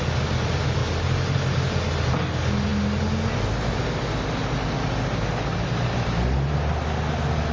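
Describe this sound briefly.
Caterpillar 289C2 compact track loader's diesel engine running after start-up. Its engine note steps up and down several times as the loader arms are raised and the machine drives off on its tracks.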